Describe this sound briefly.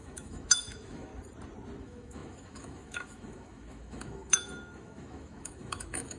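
A spoon stirring sauce in a ceramic bowl and clinking against its side.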